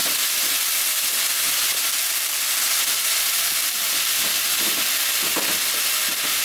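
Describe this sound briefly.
Sliced pork and green onion sizzling in a frying pan as they are stir-fried with chopsticks.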